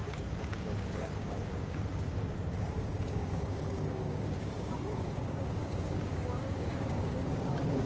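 Steady rushing noise of distant jet engines from the Blue Angels' F/A-18 Hornets flying in formation, mixed with wind on the microphone. Faint voices can be heard underneath.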